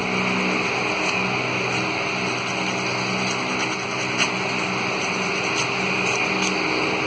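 Steady low hum under a constant hiss, with a few faint ticks.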